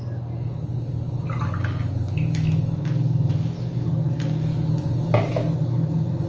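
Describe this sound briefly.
Cooking oil draining from a plastic funnel into a plastic bottle in faint drips, over a steady low hum, with a few light knocks.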